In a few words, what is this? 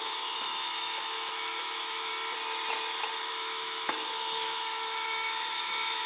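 log splitter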